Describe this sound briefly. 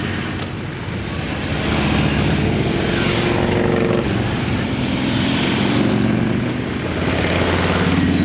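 A procession of cruiser and touring motorcycles riding past one after another at low speed. Each engine's note swells and fades as the bike goes by, with several passes overlapping.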